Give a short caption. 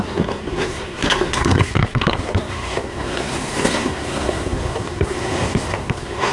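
Kangaroo joey chewing grass.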